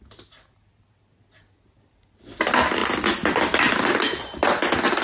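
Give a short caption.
A cat playing football with a small ball on a wooden floor.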